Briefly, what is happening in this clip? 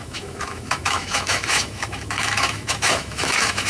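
Small scissors cutting through a sheet of paper: a run of irregular short snips with crisp paper rustling between them.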